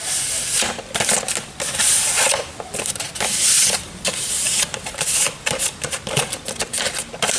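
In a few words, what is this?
plastic packaging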